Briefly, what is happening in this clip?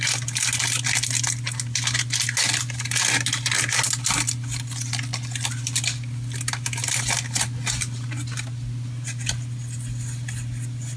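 Foil booster-pack wrapper crinkling and tearing as the pack is opened, with rustling and clicking of handled cards, over a steady low hum.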